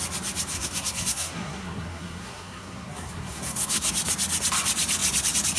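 Palms rubbing dried oregano together to crumble it over a bowl of flour: two bouts of fast, rhythmic dry rubbing, the second starting about halfway through.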